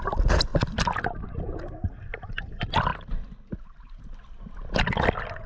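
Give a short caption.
Underwater sound heard through an action camera's waterproof housing: gurgling water and bubbles, with uneven rushes and short knocks as a freediver kicks and hauls in the float line.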